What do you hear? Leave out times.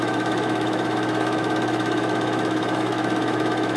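8mm film projector running steadily, a constant mechanical whir and clatter.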